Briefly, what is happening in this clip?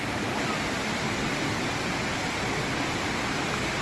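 Steady rushing of a waterfall, water pouring and splashing over rocks in a stream, with an even level throughout.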